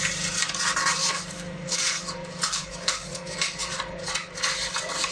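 A sheet of plain printer paper rustling and crinkling irregularly as hands roll it into a cone.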